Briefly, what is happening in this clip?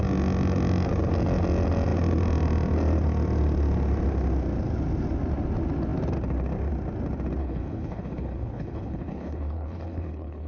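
A racing kart's single-cylinder engine heard from on board, running hard around the dirt track with its pitch rising and falling through the turns, under wind and track noise.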